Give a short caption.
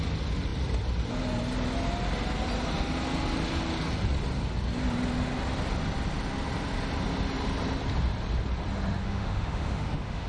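Jaguar E-Type Series 3 V12 engine heard from the open cockpit while driving.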